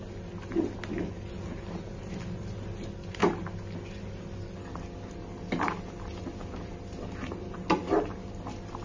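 Wooden spatula stirring simmering seblak broth in a granite-coated wok, with about six short scrapes and wet squelches spread through the stirring, over a steady low hum.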